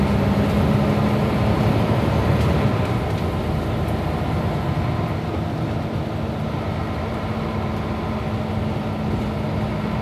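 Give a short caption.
Diesel engine of a Scania OmniCity single-deck bus heard from inside the saloon while the bus is driven, its note rising and falling as it pulls and eases off. A beastly engine note, sounding healthy.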